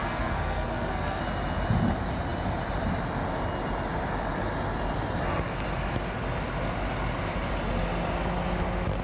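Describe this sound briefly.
Diesel engine of a crane truck running steadily.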